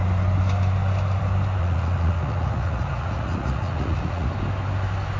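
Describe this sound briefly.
Komatsu crawler bulldozer's diesel engine running with a steady low drone.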